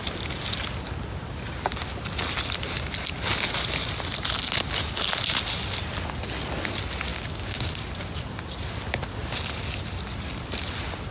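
Hands rustling through moss and dry leaves and tearing clumps of yellowfoot mushrooms from the ground: faint crackling and tearing with scattered small clicks, busiest about four and a half to five and a half seconds in.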